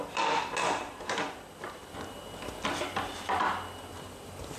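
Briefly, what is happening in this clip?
Teak wood table-top panels of a Naturehike IGT camp table being set onto its stainless steel frame: several separate sharp wooden knocks and clatters.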